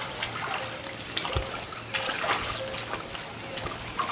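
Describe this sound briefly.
Crickets chirping.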